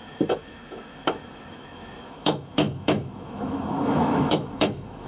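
Hammer blows driving a nail into a wooden batten: a few light taps, then five sharp strikes, three in quick succession and then two more, with a short rubbing sound between.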